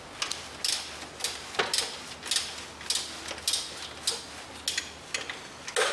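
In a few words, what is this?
ratchet wrench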